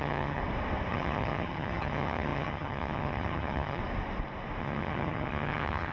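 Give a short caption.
Loud, steady rush of wind over the camera microphone at downhill longboarding speed, with the rolling of longboard wheels on asphalt mixed in.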